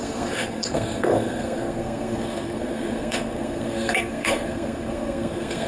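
Scattered sharp clicks and light taps of hand tools and small metal parts against the motorcycle's front end as bolts are worked in, about five in all, the loudest about a second in.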